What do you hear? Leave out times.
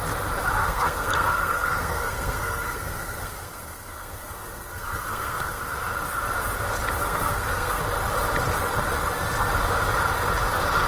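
Motorcycle engine running on the move.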